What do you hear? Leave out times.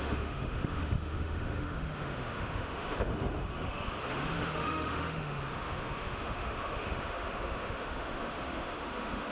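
Motorcycle engine running under way, its pitch rising and falling as the throttle opens and closes, over steady wind and road noise.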